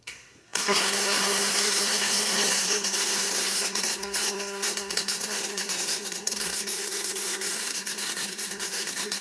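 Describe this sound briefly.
Pulsed MIG welding arc from a Miller Multimatic 255.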